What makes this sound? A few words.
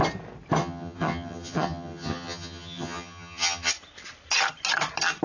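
mortar and pestle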